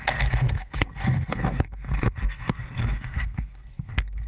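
Wind buffeting a body-worn action camera's microphone as a low rumble, with irregular sharp knocks and rustling from the wearer's gear as he moves.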